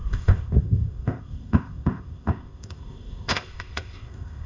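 A string of irregular clicks and knocks, like things being handled and set down while topping up engine oil, the sharpest about three seconds in, over a steady low hum.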